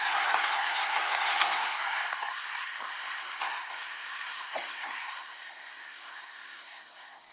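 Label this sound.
frying food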